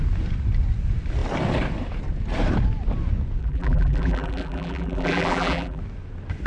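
Skis hissing through powder snow, with a swish on each turn about once a second, the loudest a little before the end, over a steady low rumble of wind on the microphone.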